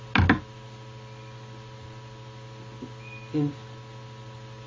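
Steady electrical mains hum, with a single thump about half a second in as the cardboard rain-stick tube is swung around, and a brief short vocal sound near the end.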